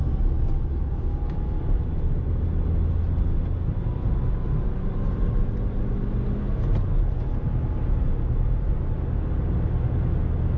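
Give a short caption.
Ford Fusion 1.4 16V inline-four petrol engine pulling under acceleration.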